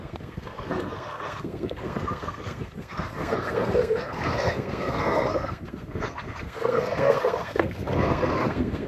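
Two Rottweilers growling as they tug against each other on a rope in play, the growls swelling about three and a half seconds in and again near the end.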